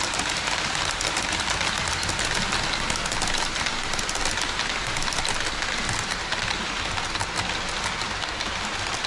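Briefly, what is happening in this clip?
HO scale model train running on KATO Unitrack: a steady, dense rattle of small metal wheels on rail.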